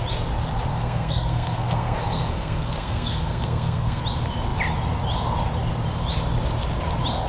When I travelled to the Scottish Borders to run a workshop in knitting speaker pillows, I wanted to find some local fleece for making the stuffing. The fleece I found was on a nice flock of Jacob sheep, less than 10 miles from where we were staying! It's a lovely bouncy fleece, and the flock owners were really supportive of my project and allowed me to record the sheep so that I can play the sounds of the flock through the stuffing made from their wool. I love to connect places and wool in this way, and to create reminders that wool comes ultimately from the land. In this recording, the shy sheep kept evading me, as I wandered amongst them with 2 sound professional binaural microphones mounted on a twig with some cable-ties. The mics were approx 25cm apart, so not exactly stereo spaced, but hopefully give some impression of the lovely acoustics of this field, flanked on all sides with trees, and filled with ewes and their still-young lambs.